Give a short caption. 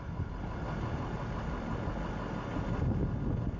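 The truck's 6.0-litre V8 diesel engine running steadily at idle while powering the aerial boom. Gusts of wind buffet the microphone.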